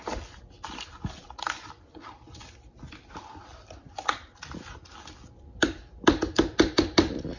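Handling of a plastic blender jar on its base: scattered clicks and taps, then a quick run of louder knocks about six seconds in. The blender motor is not running.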